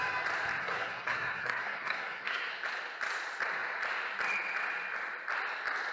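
Group of people clapping in a steady rhythm, about two claps a second, echoing in a large sports hall.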